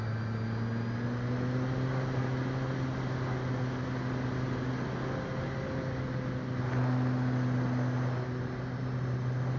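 Electric motor and propeller of an E-flite Clipped Wing Cub RC plane, heard from on board: a steady hum whose pitch shifts slightly with throttle, with a rush of wind that swells about seven seconds in.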